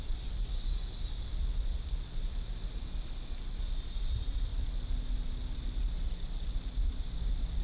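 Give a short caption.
Small woodland birds calling: a few short, high chirps and three quick trills, over a steady low rumble.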